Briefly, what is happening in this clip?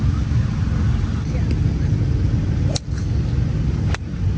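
Golf wedge shots off range turf.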